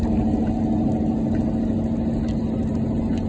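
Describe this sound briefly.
Steady in-cabin drone of a car's engine and tyres on a rain-soaked road in heavy rain, the windshield wipers running.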